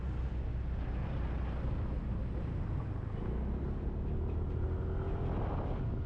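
A motorbike under way: its engine running steadily, mixed with wind rushing over the microphone.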